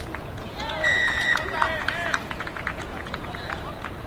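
A referee's whistle blown once, a steady blast of about half a second starting about a second in, signalling the try just grounded by the posts. Faint shouts from players and onlookers around it.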